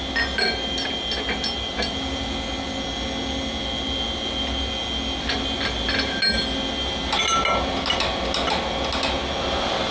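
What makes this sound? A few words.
air blow gun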